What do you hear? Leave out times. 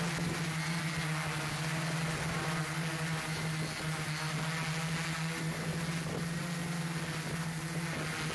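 Camera drone's electric motors and propellers running steadily, a loud even hum with a thin high whine, picked up by the microphone of the camera it carries.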